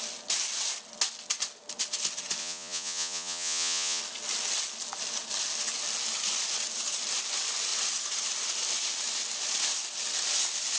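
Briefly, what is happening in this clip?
Thin plastic shopping bag crinkling and rustling almost without a break as a ferret wriggles and burrows about inside it, with a few short pauses.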